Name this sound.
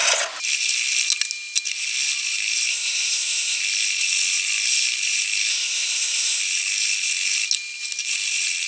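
knife sharpening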